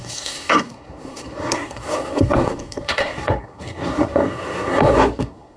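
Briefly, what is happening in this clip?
Hands handling a plastic project box on a wooden tabletop: rubbing and scraping with scattered clicks and knocks as the box is turned over and its screwed-on lid panel is lifted off.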